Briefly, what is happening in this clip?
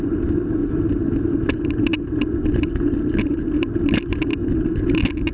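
Continuous ride noise from a bike-mounted camera: a steady hum with frequent sharp rattles and knocks from the camera shaking in its mount over the road surface.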